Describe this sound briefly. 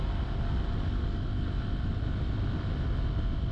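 Two short high beeps.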